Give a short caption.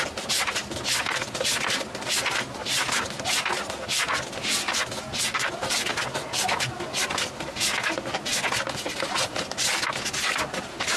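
Paper pages of a photobook being turned and smoothed flat by hand: a continuous, irregular run of short paper rustles and soft taps.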